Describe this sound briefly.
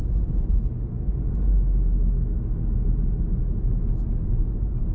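Car driving on a country road: a steady low engine and road rumble with a few small clicks.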